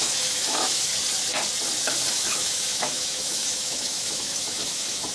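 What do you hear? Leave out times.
Chopped onion sizzling in hot oil in a metal kadhai, frying toward golden, with a steel spoon stirring and scraping against the pan in short clicks.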